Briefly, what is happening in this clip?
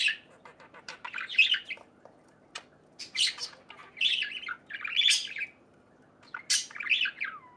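Budgerigars chirping and chattering in a string of short, quick bursts.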